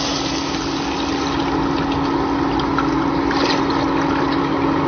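Milk pouring in a steady stream into a steel pot of ghee-fried chopped nuts, a continuous trickling splash, with a steady low hum underneath.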